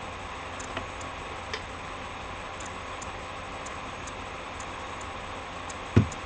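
Light ticking, about once a second, over a steady hiss, with a single dull thump about five and a half seconds in.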